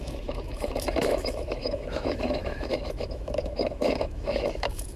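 Handling noise in a canoe: irregular scrapes, clicks and knocks as a freshly landed bass is unhooked. A sharp knock comes about a second in.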